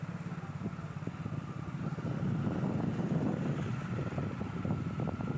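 Diesel bus engine running at close range: a steady, rapidly pulsing low rumble, with a faint steady high tone over it.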